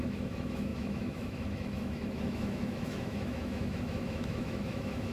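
Steady low drone of a tanker's engine and machinery heard from inside the ship, with a broad rushing noise over it.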